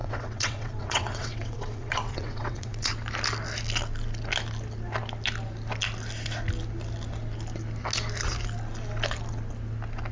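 Close-up wet chewing and lip smacking of a person eating curry-soaked flatbread by hand, with sharp mouth clicks every second or so over a steady low hum. The sound cuts out for an instant near the end.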